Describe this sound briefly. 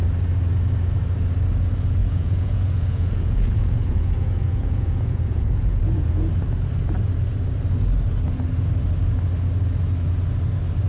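Hydraulic excavator's diesel engine running steadily under working load, heard from inside the cab as a loud, constant low drone.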